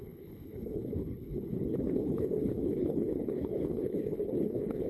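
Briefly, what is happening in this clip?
A car driving, picked up by a camera on its bonnet: rushing wind and road noise, loud and steady.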